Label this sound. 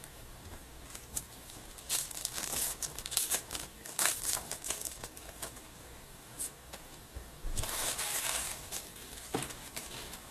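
card packs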